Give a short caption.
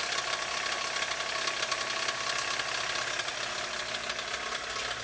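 Toyota Estima's 2.4-litre 2AZ-FE four-cylinder engine idling, with a steady mechanical noise carrying several high steady tones. The noise is the sign of a failing balance shaft.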